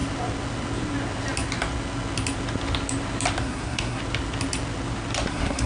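Irregular, fairly quiet clicks from a computer mouse and keyboard, about a dozen, over a steady low hum.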